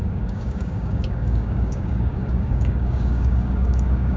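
Low, steady rumble of a car, heard inside its cabin.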